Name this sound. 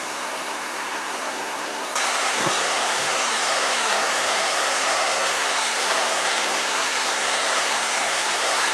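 rushing noise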